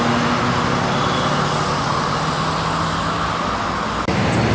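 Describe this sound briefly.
Road traffic passing: a motorcycle.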